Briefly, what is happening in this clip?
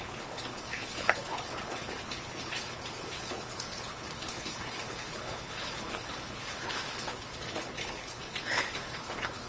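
Steady rain: an even, constant hiss, with a few faint knocks over it.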